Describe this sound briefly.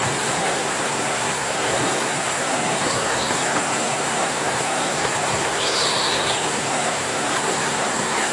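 Steady, even rushing noise like running water.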